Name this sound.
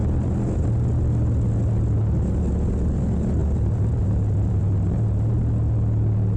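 motorcycle engine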